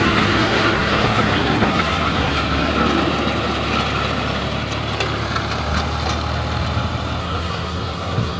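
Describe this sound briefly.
Fiat 480 tractor's three-cylinder diesel engine running steadily under load while pulling a disc harrow through dry soil, slowly fading a little as it moves away.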